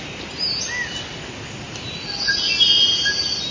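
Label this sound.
telephone tone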